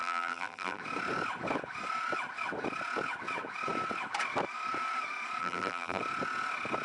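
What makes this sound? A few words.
tractor engine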